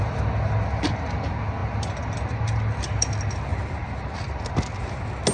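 Steel tire-chain links clinking and rattling in short sharp clicks as the chain is fastened by hand at the bottom of a truck tire, the sharpest clink about five seconds in, over a steady low rumble.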